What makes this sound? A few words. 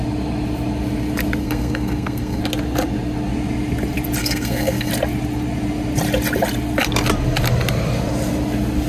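water pouring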